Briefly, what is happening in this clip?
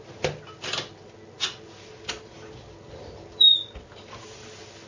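A metal baking tray is slid onto an oven rack with a handful of light clicks and knocks.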